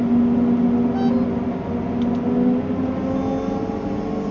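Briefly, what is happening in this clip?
Krone BiG X 630 self-propelled forage harvester chopping maize, heard from inside the cab: a steady machine drone with several humming tones.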